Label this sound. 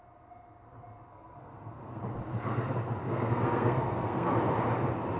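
level crossing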